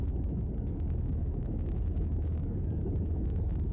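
Loud, steady low rumble inside the cabin of an Airbus A319 rolling down the runway on its takeoff run: jet engine noise and wheel rumble.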